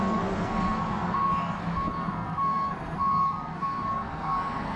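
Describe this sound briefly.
Steady street traffic, with cars passing and a low engine rumble and tyre noise.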